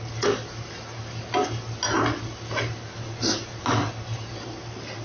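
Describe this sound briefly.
A spoon stirring a thick sauce in a frying pan, scraping the pan and knocking against it in irregular clicks as the sauce is cooked down. A steady low hum runs underneath.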